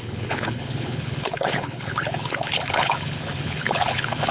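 Muddy water sloshing and splashing in a plastic tub as a toy is swished through it, with scattered light knocks of plastic toys.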